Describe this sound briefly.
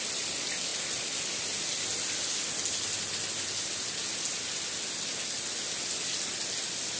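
Steady rain falling on dense garden foliage: an even, unbroken rush of noise that holds at the same level throughout.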